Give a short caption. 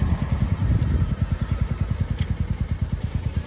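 Royal Enfield motorcycle engines running with a rapid, even exhaust pulse.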